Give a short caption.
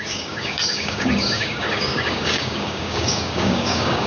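A utensil clicking and scraping against a bowl of soft garlic butter.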